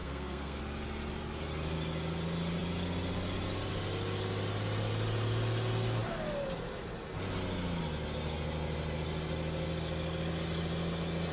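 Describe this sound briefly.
IHC 1255 tractor's diesel engine pulling on the road, heard from the driver's seat.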